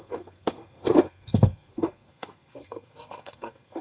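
Hands picking and scratching at the sealing tape on a small cardboard box, trying to open it without cutting it: a run of irregular scratches and small clicks, with one duller knock about one and a half seconds in.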